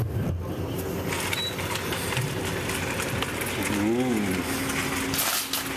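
Steady low mechanical hum of a yacht's onboard machinery, with a few constant tones in it. About four seconds in, a short wordless vocal sound rises and falls in pitch.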